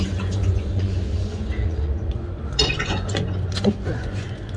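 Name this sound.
water tap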